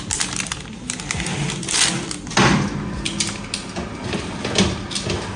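A metal baking tray lined with parchment being handled and slid into a countertop electric oven: light clicks and paper rustles, with a sharp metal knock about two seconds in and a smaller one a couple of seconds later as the tray meets the oven's rack.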